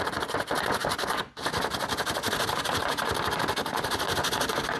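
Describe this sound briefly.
Pencil shaded rapidly back and forth over paper laid on a metal bracket, taking a rubbing of its bolt holes.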